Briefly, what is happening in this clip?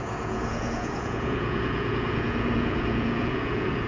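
Supreme vertical feed mixer wagon running, its auger turning and chopping a load of feed with a steady mechanical drone.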